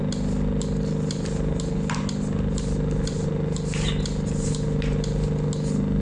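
A pair of electromechanical swing-gate linear actuators running on the bench, their motors humming steadily as they drive the rods in or out, with light clicks about three times a second.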